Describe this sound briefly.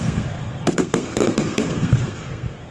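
Aerial firework shells bursting overhead: clusters of sharp bangs and crackles come in quick runs, with short lulls between them.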